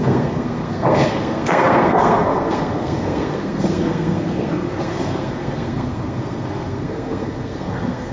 Palais des Archevêques
Captation : ZOOMh4n